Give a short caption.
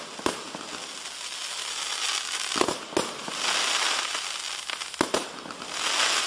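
A 144-shot straight compound firework cake with 25 mm tubes firing.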